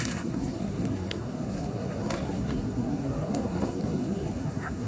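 Outdoor ambience at the swamp's edge: a steady low rumble with a thin, steady high whine over it, a few faint ticks, and small bird chirps now and then.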